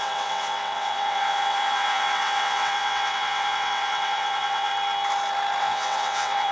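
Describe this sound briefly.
Benchtop drill press running with a steady whine, its twist bit boring a hole through the steel tang of a machete blank forged from bearing steel.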